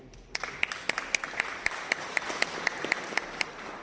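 Audience applauding, with one pair of hands clapping close by in a steady beat of about four claps a second. It starts about half a second in and dies down near the end.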